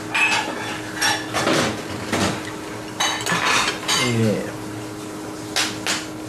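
Metal spoon and fork clinking and scraping on a ceramic plate while food is scooped up, a scatter of light clinks with two sharp ones in quick succession near the end.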